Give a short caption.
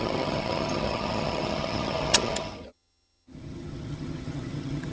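Small electric servo motors of a robotic arm and gripper whirring steadily.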